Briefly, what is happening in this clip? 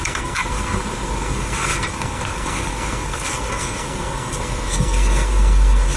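Hands handling a small plastic Godox LED64 LED video light: soft rubbing and scraping of fingers on the housing.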